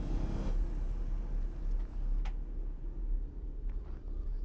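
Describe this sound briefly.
Steady low rumble of a toy train rolling along wooden BRIO track, carrying the camera.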